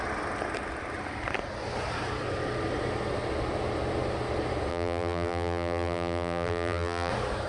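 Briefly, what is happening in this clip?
Kia Soul's four-cylinder engine idling steadily.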